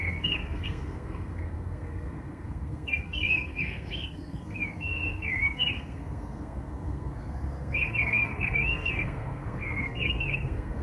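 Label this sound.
bird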